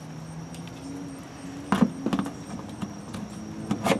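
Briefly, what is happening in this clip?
Sharp metallic clinks and knocks of a hand tool on brass fittings as a new RV city water inlet valve is tightened onto its brass nipple.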